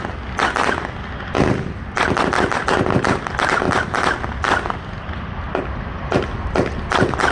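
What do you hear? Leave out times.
Winda "Fun Fuel" 50-shot, 200-gram consumer fireworks cake firing: a rapid, irregular run of launch thumps and aerial bursts with crackle, coming in quick clusters.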